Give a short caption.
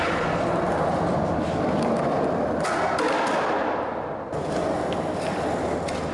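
Skateboard wheels rolling on a concrete floor, with several thuds and slaps as flatground tricks are popped and landed.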